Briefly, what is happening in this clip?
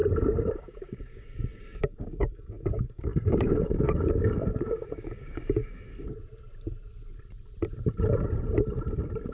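Surface water lapping and splashing.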